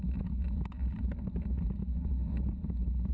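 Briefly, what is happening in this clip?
Loud, steady low rumble of wind buffeting the microphone and a mountain bike rolling and rattling over a dirt and gravel desert trail.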